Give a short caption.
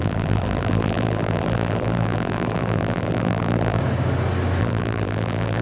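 Amtrak diesel passenger train moving through a station: a steady, loud rumble of the diesel locomotive and rolling bilevel coaches.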